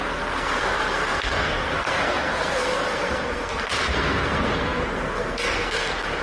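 Ice hockey play in a rink: several sharp knocks from sticks, puck and boards over steady arena background noise, with a louder bang that echoes about four seconds in.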